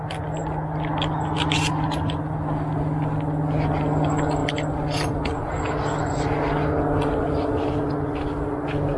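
Footsteps crunching on gravel and dirt, irregular, over a steady low hum.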